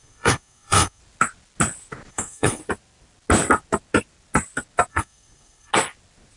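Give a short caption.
Small round dye ink pad tapped again and again onto a clear stamp held in a stamp positioner while inking it.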